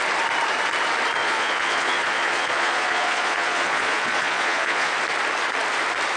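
A large audience applauding steadily, with one close set of hand claps standing out at about two a second over the crowd's clapping.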